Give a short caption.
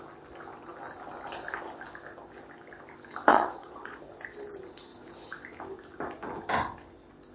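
Wooden spatula stirring ground coconut paste into a thin, liquid curry in a pan, with wet sloshing and a few short scrapes and knocks against the pan.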